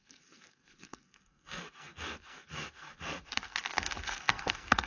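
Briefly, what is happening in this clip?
A handsaw cutting into a dead standing tree.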